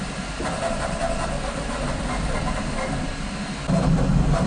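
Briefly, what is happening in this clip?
QIDI X-smart 3 CoreXY 3D printer printing a calibration cube at high speed: a steady mechanical whir of stepper motors and fans, with tones that shift as the print head changes direction.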